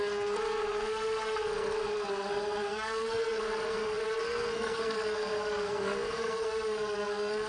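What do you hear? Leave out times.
ZMR250 quadcopter's brushless motors and propellers whining steadily in flight, the pitch rising and falling several times as the throttle changes.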